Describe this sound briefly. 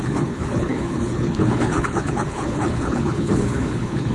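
A coin scratching the coating off a scratch-off lottery ticket, in several short bursts of rasping strokes with pauses between, over a steady low background hum.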